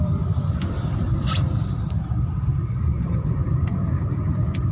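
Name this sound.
car interior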